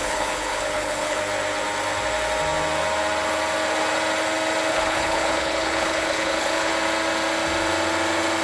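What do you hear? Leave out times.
Anex electric spice grinder running steadily, its motor whining as it grinds whole green cardamom pods to powder.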